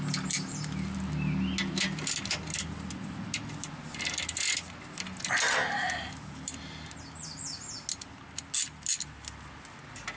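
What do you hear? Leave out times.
Metal hand tools clinking as a socket and ratchet are fitted onto a brake caliper bracket bolt: scattered, irregular light clicks over a steady low hum.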